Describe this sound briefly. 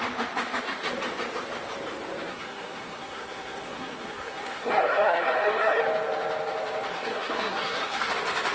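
A steam locomotive working with a run of regular exhaust beats.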